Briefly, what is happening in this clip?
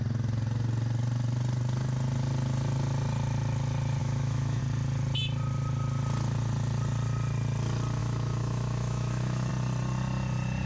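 Motorcycle engine of a Philippine tricycle (a motorcycle with a sidecar) running steadily while under way, heard from inside the sidecar.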